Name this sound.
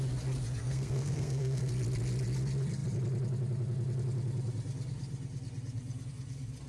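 car engine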